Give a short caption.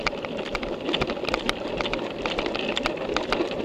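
Classic luge board's wheels rolling fast on asphalt, a roar that builds as the board gathers speed.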